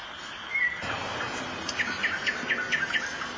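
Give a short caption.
Nightingale singing: a run of short sharp chirps and quick whistled notes.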